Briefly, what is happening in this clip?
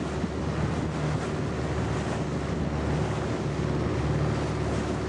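Long-tail boat's engine running steadily at cruising speed, with water rushing past the hull and wind buffeting the microphone.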